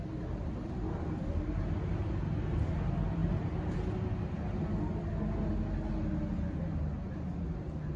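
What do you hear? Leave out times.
Scania K230UB city bus heard from inside the passenger cabin while driving, its five-cylinder 9-litre diesel engine and running gear making a steady low rumble.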